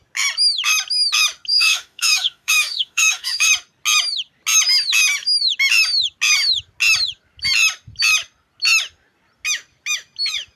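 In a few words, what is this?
lapwing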